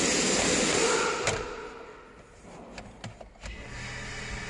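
Plastic gear-selector surround trim of a Toyota Land Cruiser 200 console scraping and rubbing as it is forced into place. The scraping lasts about a second and a half and ends in a sharp click, followed by a few lighter clicks.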